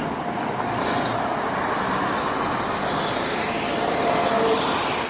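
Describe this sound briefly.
Street traffic noise with wind on the phone's microphone.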